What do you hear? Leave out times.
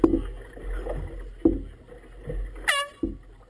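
Choppy water slapping against the inflatable hull of a small boat.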